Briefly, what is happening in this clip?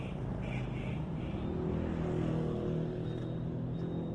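Roadside traffic: motorbikes and other vehicles running past on the road.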